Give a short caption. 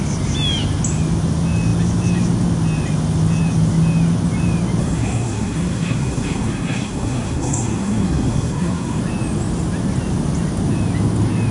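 Birds chirping and calling in many short, repeated notes, some sweeping downward, over a steady low background rumble.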